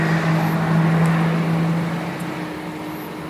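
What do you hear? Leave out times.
A motor vehicle's engine running past.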